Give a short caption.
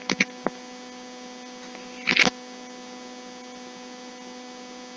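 Steady electrical mains hum.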